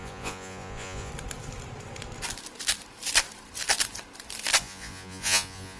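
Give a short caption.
Plastic packing wrap being handled and torn open by hand.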